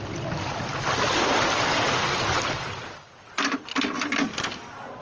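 Seawater washing among shoreline rocks, swelling and then fading away. About three and a half seconds in comes a rapid run of sharp clicks, followed by one more shortly after.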